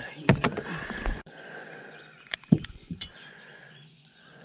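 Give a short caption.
Several sharp knocks and thumps on a bass boat's deck as gear is handled, over a faint steady high-pitched whine.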